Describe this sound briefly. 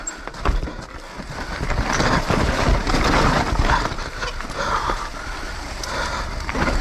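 Trek Slash 7 mountain bike descending a loose shale-and-dirt trail: continuous tyre noise over gravel and dirt with rapid clicking and rattling of stones and the bike's parts.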